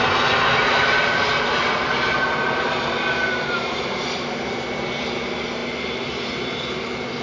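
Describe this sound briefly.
Airbus A320's IAE V2500 jet engines during the landing rollout.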